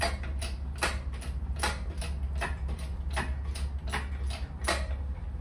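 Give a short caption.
An engine crane being worked to raise the removed Transit 2.5 diesel engine onto hanging scales.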